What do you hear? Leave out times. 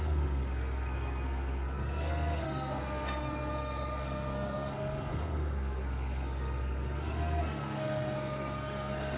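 Komatsu PW130ES wheeled excavator's diesel engine running, with a hydraulic whine that rises and settles several times as the machine is worked.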